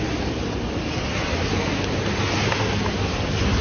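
Steady rain falling, an even hiss with no distinct events.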